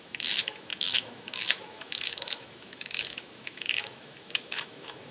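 Front drag knob of a Dragon spinning reel clicking in short ratchet bursts as it is turned and unscrewed to release the spool. The bursts come every half second or so at first and grow fainter and sparser toward the end.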